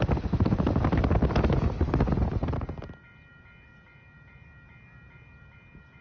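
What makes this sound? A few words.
train horn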